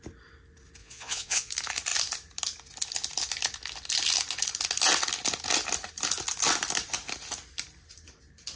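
Foil trading-card pack wrapper (Topps baseball hobby pack) torn open at its crimped seal and crinkled by hand: a dense run of crackling that starts about half a second in, is loudest in the middle and dies down near the end.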